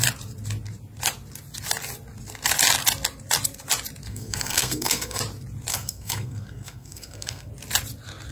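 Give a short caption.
Plastic stickerless 3x3 speed cube being turned fast by hand: quick runs of clicking and clacking as the layers snap round, with short pauses between runs.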